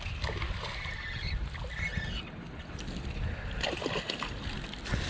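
Creek water sloshing and splashing, over a steady low rumble.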